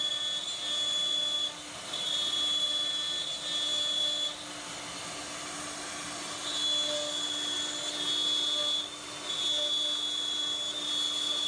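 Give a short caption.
A four-spindle CNC router's spindles run while the bits rout a wood panel.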